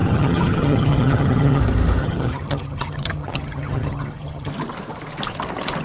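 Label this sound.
boat motor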